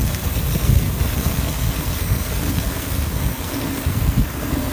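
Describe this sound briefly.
Riding noise from a bicycle on a stone-paved road: wind buffeting the microphone and the tyres rumbling over the stones, with a steady hum underneath.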